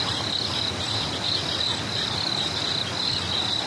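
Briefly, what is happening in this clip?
Crickets chirping in a steady high-pitched chorus.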